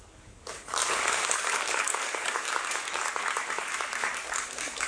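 Audience applauding, breaking out suddenly about a second in and continuing as steady clapping.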